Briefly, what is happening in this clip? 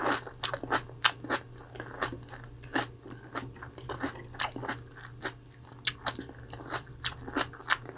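A person chewing crunchy vegetables: a rapid, irregular run of sharp crunches throughout, over a faint steady low hum.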